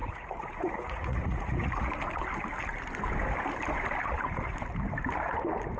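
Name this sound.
underwater water noise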